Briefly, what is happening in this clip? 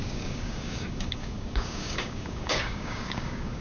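A few light clicks and soft rustles of a paper notebook and pen being handled at a desk, over quiet room tone.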